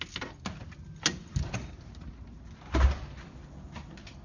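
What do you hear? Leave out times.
A door being opened and shut: a run of clicks and knocks of the latch and handle.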